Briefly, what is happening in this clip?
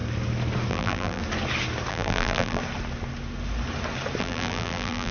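A 4x4 truck's engine running as it drives up a muddy forest road.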